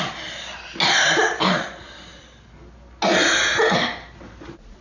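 A boy coughing hard in the middle of a laughing fit: about five harsh coughs in two clusters, the second cluster starting about three seconds in.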